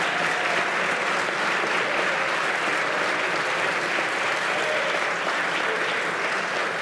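A large seated audience applauding, a steady dense patter of many hands clapping that eases slightly near the end.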